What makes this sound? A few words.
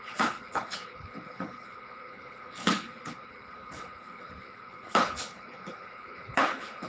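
knife cutting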